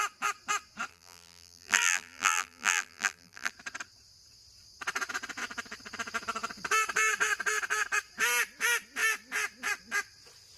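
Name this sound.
duck call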